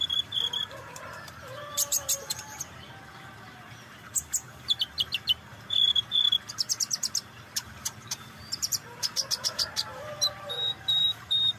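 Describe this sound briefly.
Sunbird (kolibri ninja) calling: many sharp, high-pitched chips and short rapid trills in irregular bursts, with brief pauses between.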